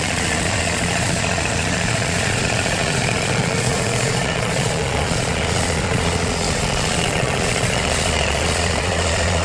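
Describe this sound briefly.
Hudswell Clarke 0-6-0 diesel shunting locomotive's engine running as the loco moves slowly along the track toward and past, growing louder.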